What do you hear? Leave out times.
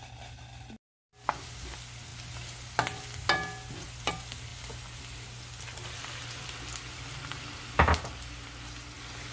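Chopped onions and tomato frying in a pan, with a steady sizzle and the sharp clicks of a spoon against the pan as it is stirred.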